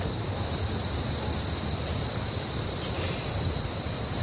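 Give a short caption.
Crickets singing steadily in one unbroken high-pitched tone, faint.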